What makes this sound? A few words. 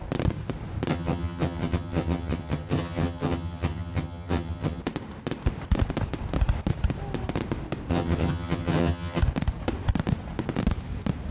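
fireworks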